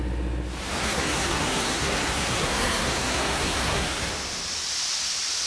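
Water gushing under pressure from a well, a steady rushing hiss; a low engine rumble cuts off about a second in as the rush takes over, and after about four and a half seconds the sound turns thinner and hissier.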